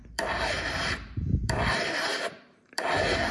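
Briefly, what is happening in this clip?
Flat hand file drawn across the steel edge of an AK magazine catch: about five slow, even rasping strokes with short pauses between. The file is taking metal off the catch's front edge, hand-fitting it so magazines lock in.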